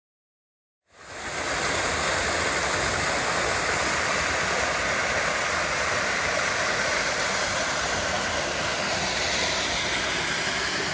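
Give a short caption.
The Williams River, a small rainforest stream, running over rocks in a steady rush of water.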